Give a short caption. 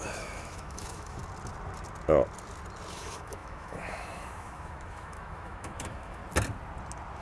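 Handling noises at an open wooden beehive: soft rustling as a plastic-wrapped fondant feed pack is lifted out.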